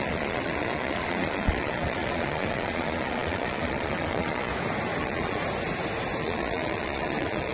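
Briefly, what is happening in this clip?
Fast mountain stream rushing over rocks, a steady wash of water.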